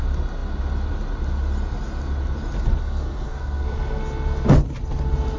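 Steady low road-and-engine rumble of a car driving, heard from inside the cabin, with a sudden loud thump a little before the end. A steady pitched tone sounds through the last two seconds.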